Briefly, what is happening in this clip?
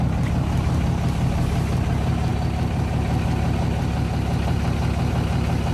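6.7-litre Cummins inline-six turbo-diesel of a 2012 Ram 2500 idling steadily.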